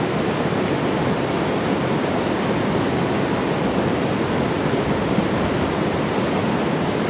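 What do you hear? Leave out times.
Small mountain-stream waterfall pouring over rock ledges into a pool: a steady, even rush of falling and churning water.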